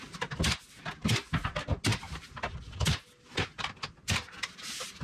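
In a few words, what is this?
nail gun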